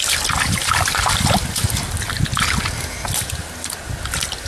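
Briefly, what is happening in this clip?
Hands splashing and sloshing through shallow muddy water while groping for fish, with irregular small splashes and clicks.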